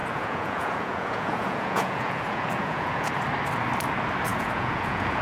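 Steady hum of city traffic and urban background noise, with a couple of sharp clicks about two and four seconds in.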